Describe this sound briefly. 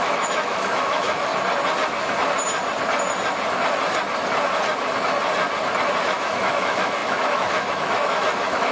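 Fully automatic welded wire mesh machine running steadily, a dense, fast mechanical clatter as it welds cross wires to the line wires and winds the finished mesh onto a roll.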